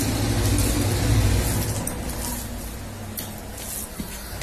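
Fingers mixing and squishing soft cooked rice and curry on a steel plate, with faint wet clicks. Under it, a low rumble swells over the first second or so and then fades.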